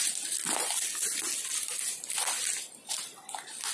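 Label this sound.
footsteps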